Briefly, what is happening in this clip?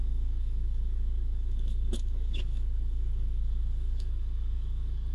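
Car engine running, heard from inside the cabin as a steady low rumble, broken off abruptly a few times by edit cuts.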